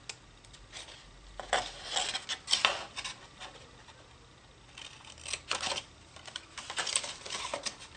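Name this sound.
scissors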